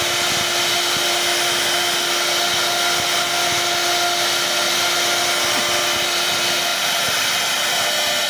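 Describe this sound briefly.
CNC router spindle running at a constant pitch as its bit mills a carved relief into wood, with an even hiss of cutting over the steady hum.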